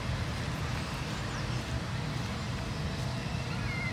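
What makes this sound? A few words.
outdoor ambience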